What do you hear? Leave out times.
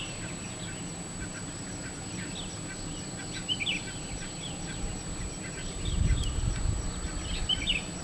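Birds chirping and calling at dawn in short, scattered bursts.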